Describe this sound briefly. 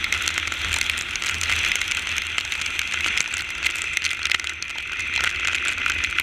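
Steady rushing noise of wind and rain, with tyres on wet asphalt, heard from a motorcycle riding in the rain, and a low rumble underneath.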